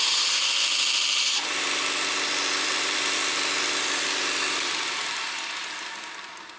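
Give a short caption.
Belt grinder running with a narrow belt over a small contact wheel.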